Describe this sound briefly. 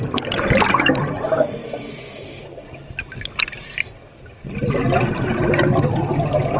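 A scuba diver breathing through a regulator underwater: exhaled bubbles gurgle and rumble out in several long bursts, with quieter hissing between them.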